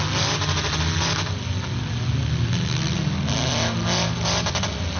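Demolition derby cars' engines revving hard and unevenly, pitch rising and falling, with bursts of banging and clatter from the cars ramming one another.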